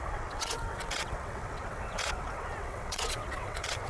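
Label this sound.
camera shutter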